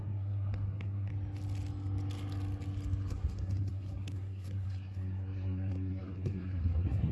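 Steady low hum of a motor running, with a few faint clicks over it.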